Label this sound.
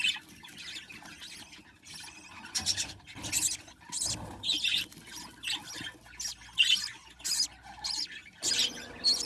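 budgie chick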